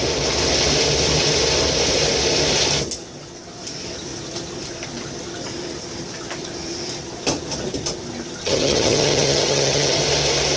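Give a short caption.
Single-serve bullet-style blender motor running in long bursts, switched on by pressing the cup down, grinding raw beef heart, seafood and vegetables into a paste.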